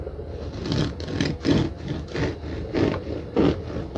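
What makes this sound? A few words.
bread knife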